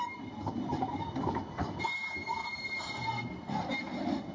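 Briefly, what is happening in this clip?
A 56-metre CAF Urbos low-floor tram rolling slowly past over tram track. Its wheels knock over rail joints and points, and a high squeal comes and goes as it takes the curves.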